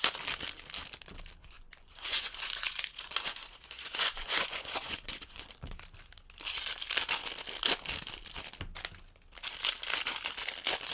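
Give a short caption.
Foil baseball-card pack wrappers being torn open and crumpled by hand, in repeated crinkling bursts.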